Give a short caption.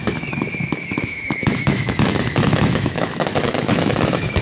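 Many fireworks and firecrackers going off at once in a dense, continuous crackle of bangs.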